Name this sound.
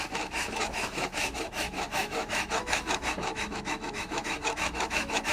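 file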